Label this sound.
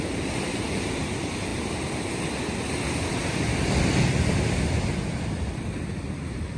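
sea waves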